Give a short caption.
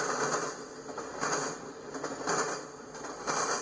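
Freight car wheels on a passing double-stack intermodal train clacking rhythmically over rail joints and the diamond crossing, the clicks often in quick pairs as each truck goes over.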